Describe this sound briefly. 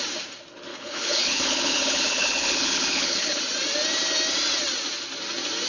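Electric sewing machine stitching a seam in two runs: a short run, a brief let-up.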